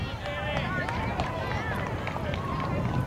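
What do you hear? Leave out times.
Overlapping voices of young players and onlookers calling out and chattering at a distance.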